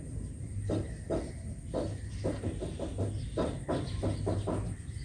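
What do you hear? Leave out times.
A dog licking and nibbling at its paw and leg.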